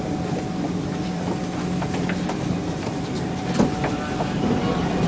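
Steady hum inside a stationary SMRT C151 metro car standing at a platform with its doors open, with crowded passengers shuffling in and out and scattered small knocks. One sharper knock comes near four seconds in.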